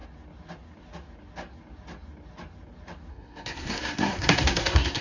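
Inkjet printer running, with a low hum and a regular tick about four times a second, then a louder, faster rattle of printing over the last couple of seconds. There is a low thump near the end.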